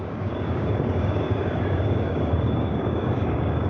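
Steady rushing outdoor noise with a low rumble and a faint, thin high whine running through it.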